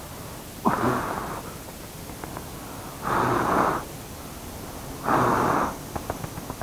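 Three short puffs of breath blown on a smoking torch, each under a second and spaced about two seconds apart, fanning smoke onto a wild bee comb. Faint light ticks follow near the end.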